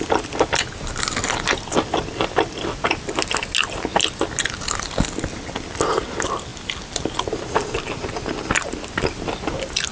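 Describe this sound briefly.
Close-miked biting and chewing of crunchy, saucy chicken wings: many sharp crackling crunches of the breading, with wet chewing between bites.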